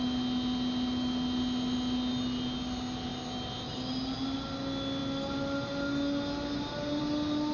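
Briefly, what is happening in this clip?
DMG DMC 65V vertical machining center's spindle running free at high speed, about 15,000 rpm, with a steady whine.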